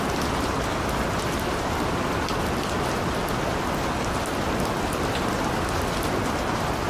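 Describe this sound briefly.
Pouring rain: an even hiss with scattered sharp taps of single drops.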